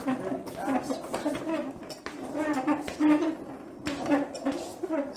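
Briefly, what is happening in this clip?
A woman's wordless voice, with light metallic clinks and rattles from a low metal shop stool as she shifts and scoots about on it.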